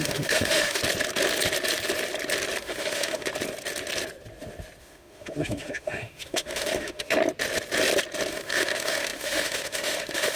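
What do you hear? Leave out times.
A plastic mailer bag crinkling and rustling in irregular crackles as hands pick at it and tear it open. A steady faint hum runs underneath.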